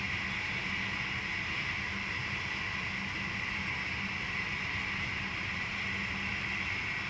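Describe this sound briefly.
Steady running noise inside the driver's cab of a VIRM double-deck electric train travelling along the line: an even hiss and rumble with a low steady hum underneath.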